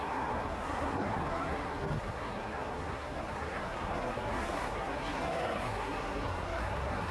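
Busy city street ambience at a large intersection: steady traffic rumble from passing cars mixed with the indistinct talk of people nearby.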